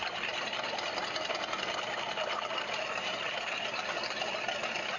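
A kitchen utensil stirring rapidly against the inside of a stainless steel mixing bowl: a steady, fast metallic scraping clatter. The liquid being stirred is rice vinegar with sugar and salt for sushi rice seasoning, stirred until the sugar dissolves.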